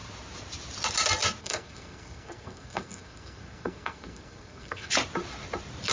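Small scattered clicks and crackles of thin tape being pulled from its roll and pressed around a wooden didgeridoo tube by hand. There is a cluster about a second in and a sharper crackle near the end.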